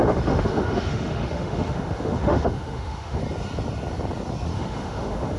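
Jet engines of a Solaseed Air Boeing 737-800 taxiing at low power, a steady low rumble that swells and eases a little.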